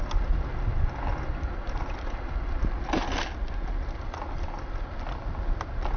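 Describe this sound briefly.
Wind buffeting the microphone and road noise while riding an electric scooter, a steady deep rumble broken by knocks and rattles from bumps in the road.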